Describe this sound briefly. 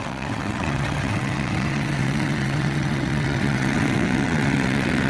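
Diesel engine of a Caterpillar backhoe loader running at a steady speed, holding one steady pitch.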